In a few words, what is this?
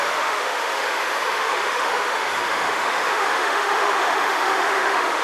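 background noise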